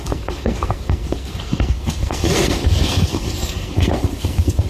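A puppy moving about on a leather sofa: irregular soft taps and scuffs of paws and claws on the leather, with a brief rustle about two and a half seconds in.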